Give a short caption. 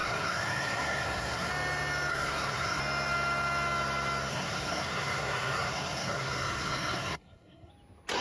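A 2004 Chevrolet Trailblazer's 4.2-litre Vortec straight-six running with a loud, steady high whine from the worn bearing of its old AC compressor.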